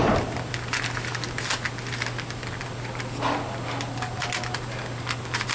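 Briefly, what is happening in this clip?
A well-greased standard Rubik's Cube being turned fast by hand: an irregular stream of plastic clicks and clacks as its layers snap round.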